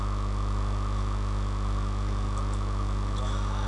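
Steady low electrical hum with a faint hiss, unchanging throughout: mains hum in the recording.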